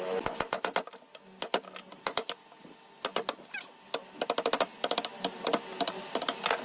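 Wood chisel struck repeatedly with a wooden block used as a mallet, chopping out the waste between saw cuts in a timber beam to form a lap joint. Sharp wooden knocks come in quick, irregular clusters of a few blows, with short pauses between them.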